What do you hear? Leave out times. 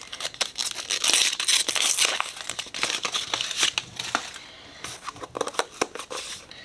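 Paper wrapper band being pulled off a hardcover sketchbook: crinkling, crackling paper and hand-handling noise.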